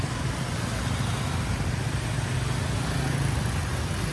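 Scooter and motorbike engines running in slow street traffic, a steady low hum under the general road noise.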